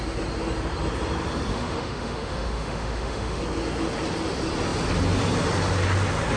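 Semi-truck diesel engine running as the tractor-trailer reverses, with a low hum that gets louder about five seconds in.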